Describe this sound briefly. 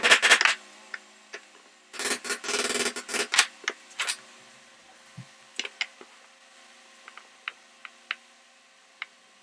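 Bench handling noises while fitting wooden handle scales onto a cleaver's pinned tang and setting bar clamps.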